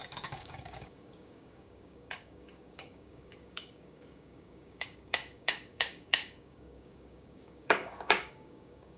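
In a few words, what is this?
whisk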